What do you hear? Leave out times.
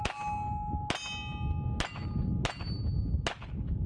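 Taurus TX22 .22 LR pistol firing CCI Mini-Mag rounds at steel targets, about a dozen shots, each hit ringing on the steel with a clear tone.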